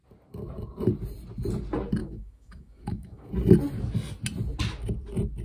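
Carved poplar lure blank being handled and worked on a wooden table: irregular knocks, taps and scrapes of wood on wood, starting about half a second in, with the sharpest knock near the middle.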